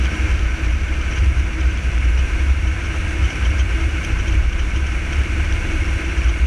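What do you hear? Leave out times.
Car driving at a steady speed: a continuous low rumble of engine, tyres and passing air, with no change in speed or gear.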